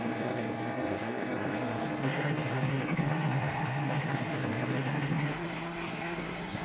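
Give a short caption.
Steam locomotive running at speed, its whistle sounding a series of long blasts, each a chord of several steady notes, over the rushing noise of the train.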